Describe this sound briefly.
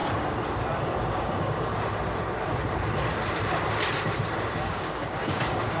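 Passenger train coach running at speed: a steady rumble and rush of steel wheels on rail, heard at an open barred window, with sharp clacks over rail joints now and then.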